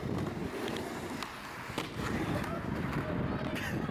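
Skateboard wheels rolling on a wooden mini ramp, broken by sharp clacks of the board striking the ramp, the loudest about two seconds in. The rider bails and the board clatters away without him.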